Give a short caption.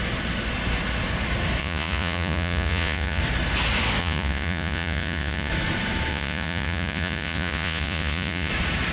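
Steady rumble and hiss of airport apron noise from aircraft and ground equipment.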